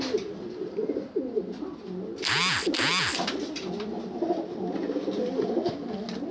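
Domestic pigeons cooing steadily in a loft. About two seconds in, two loud short bursts of noise stand out above the cooing, half a second apart.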